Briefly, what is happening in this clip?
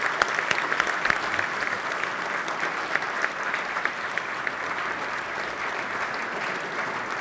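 Audience applauding.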